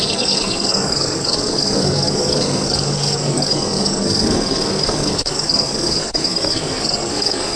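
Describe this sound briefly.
Steady chorus of insects: a high, rapidly pulsing trill that runs on unbroken.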